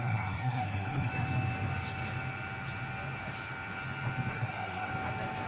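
Tram running, heard from inside the car: a steady low rumble with a few steady high whining tones over it.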